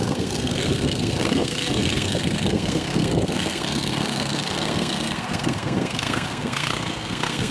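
Motocross bike engine running as it is ridden across a grass field.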